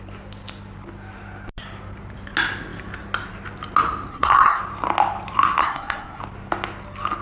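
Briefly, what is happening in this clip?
A person biting and chewing a thin, crisp round snack close to the microphone.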